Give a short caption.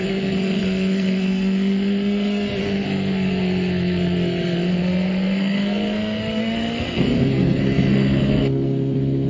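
Motorcycle engine running under way, heard from an onboard camera.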